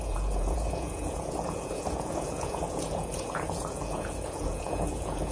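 Lamb curry simmering in a pan, a faint steady bubbling. A few faint light clicks come from a knife slicing green chillies over the pan.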